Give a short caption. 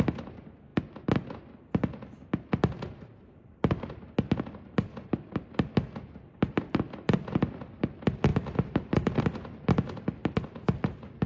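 Fireworks display.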